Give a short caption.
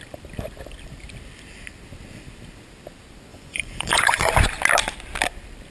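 Water sloshing and muffled knocks heard through an underwater camera.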